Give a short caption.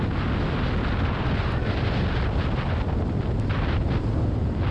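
Loud, steady wind rush buffeting the microphone of a moving quad bike, with the quad's engine running underneath.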